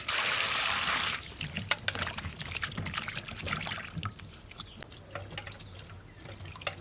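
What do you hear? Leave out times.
Water splashing and pouring as raw pork and cucumber are washed by hand in plastic and steel basins.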